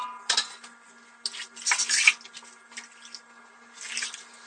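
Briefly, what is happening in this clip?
A metal scoop scrapes and knocks against a stainless brew kettle as thick grain mash is ladled out and poured into a plastic pitcher, in several separate bouts, to draw off mash for a decoction. A faint steady hum sits underneath.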